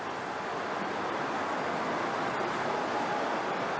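EM2 (Class 77) electric locomotive 27000 running slowly past at close range, a steady mechanical running noise that grows louder as it draws level.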